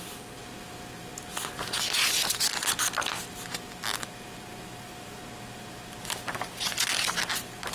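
Paper pages of a booklet being turned and handled, rustling in two spells a few seconds apart.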